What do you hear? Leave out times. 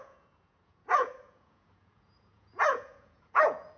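A dog barking in play: six short, sharp barks with uneven gaps between them.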